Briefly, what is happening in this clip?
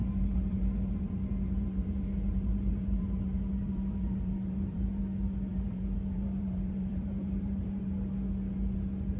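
Steady engine drone and low rumble heard from inside a moving vehicle.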